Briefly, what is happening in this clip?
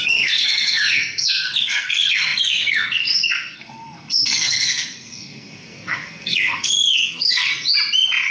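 Chopi blackbirds (pássaro-preto) singing.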